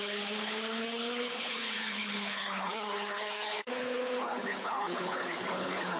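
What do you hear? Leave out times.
Hill-climb race cars, one run after another, driving hard through tight bends: engine notes climb and drop again and again with the throttle and gear changes. Several runs are joined by abrupt cuts.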